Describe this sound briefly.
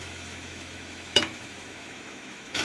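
Masala of onions and spice powders being stirred and faintly sizzling in an aluminium pressure-cooker pot.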